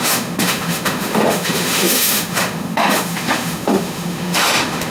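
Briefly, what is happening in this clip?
Cardboard shipping box and foam packing blocks being handled.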